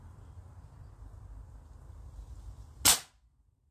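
One sharp crack about three seconds in: a shot from a full-power air rifle, with a standard .22 lead pellet striking a thin metal plate. The pellet dents the plate without going through.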